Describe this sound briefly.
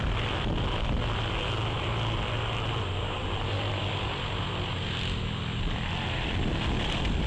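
Classic racing motorcycle engines running loud as the bikes pass along the course.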